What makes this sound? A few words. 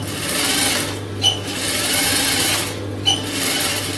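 sewing machine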